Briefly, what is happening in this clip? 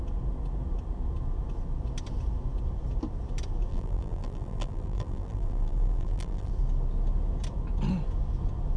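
Car cabin noise while driving: a steady low rumble of engine and tyres, heard from inside the car, with a few faint scattered clicks.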